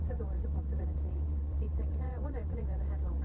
In plane from Exeter Airport